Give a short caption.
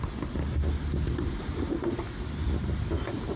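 Small screwdriver turning screws into the base of an aluminium Raspberry Pi case: faint, scattered clicks and scrapes of metal on metal over a low steady rumble. The screws are going in with difficulty.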